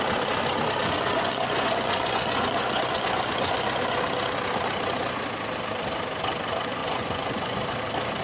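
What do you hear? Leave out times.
Zetor 7211 tractor's diesel engine running steadily under load as it drives a snowblower cutting through and throwing snow.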